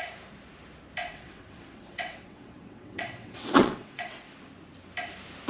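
Steady ticking of a timer, one sharp click each second, counting off the held stretch. Two louder whooshes stand out, about four seconds in and just before the end.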